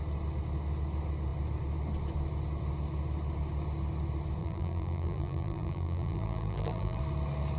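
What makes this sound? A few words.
excavator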